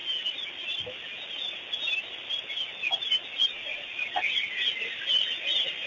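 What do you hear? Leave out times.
Continuous chorus of many small birds chirping.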